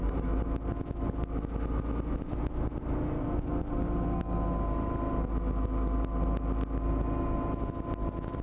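Mercedes-Benz Citaro city bus under way, heard from inside at the back of the cabin near its rear-mounted diesel engine: a steady engine drone and low rumble, with frequent small rattles and knocks from the bus body and fittings.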